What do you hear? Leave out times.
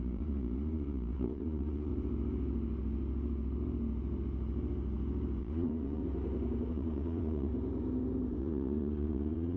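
2023 Aprilia RSV4 Factory's V4 engine running steadily at low revs while the bike is ridden slowly, its pitch rising and falling gently with the throttle.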